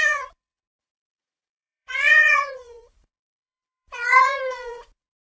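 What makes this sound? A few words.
cat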